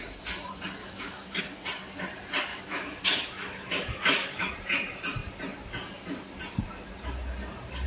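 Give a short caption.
Stator varnish dipping machine running.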